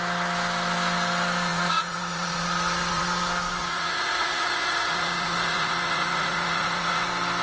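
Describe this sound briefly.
CNC router spindle running steadily as the bit cuts a slot through a wooden sheet.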